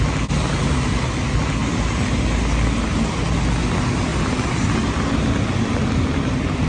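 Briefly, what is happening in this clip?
Steady city traffic noise from wet roads: a continuous hiss with a low rumble beneath it.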